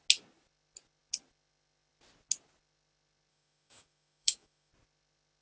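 A handful of short, sharp clicks at irregular intervals, the loudest four roughly a second apart, against near silence.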